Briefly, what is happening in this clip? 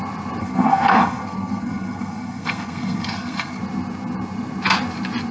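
Light handling knocks from a stainless steel saucepan being tipped out over a pastry pie shell.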